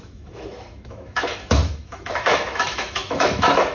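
Handling noise as a boxed scooter battery is pulled out and lifted: a thump about one and a half seconds in, then rustling and knocks of the box and packaging.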